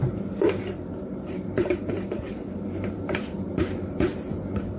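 Spatula scraping the last of the liquid out of a plastic mixing bowl, knocking against the bowl a handful of times; the loudest knock comes under a second in.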